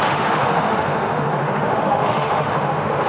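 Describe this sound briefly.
Basketball game sounds: a ball bouncing on the court and scattered thuds over a steady hum and background noise.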